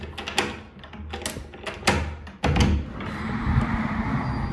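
A key rattling and turning in a door lock, with a quick series of sharp clicks. About three seconds in, a sliding glass door rolls open in its track with a steady rumble.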